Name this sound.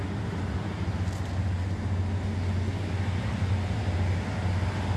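train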